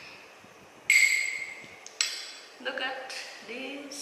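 A metal spoon clinks twice against a stemmed glass dessert cup, about a second apart, each clink ringing briefly before it fades. A voice sounds near the end.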